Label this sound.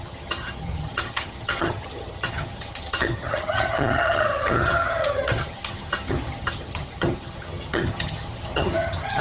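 rooster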